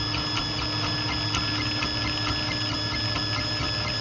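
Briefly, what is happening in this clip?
3D printer's stepper motors whining as the print head moves, steady tones that waver and shift in pitch as the moves change speed.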